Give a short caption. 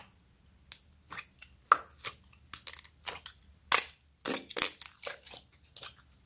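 Yellow slime being squeezed by hand out of a flexible plastic mould.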